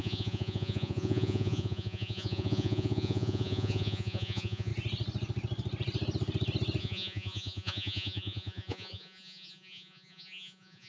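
A small motorcycle engine running close by with an even pulsing beat, loud for about eight seconds, then fading away about nine seconds in. Small birds chirp throughout.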